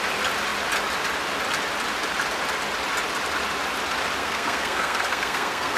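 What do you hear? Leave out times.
Steady rain falling on a wet paved balcony floor: an even hiss made up of many small drop hits, unchanging in strength.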